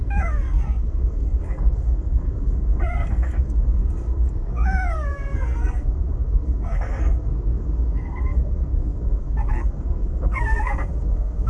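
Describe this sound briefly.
Puppies whimpering and whining.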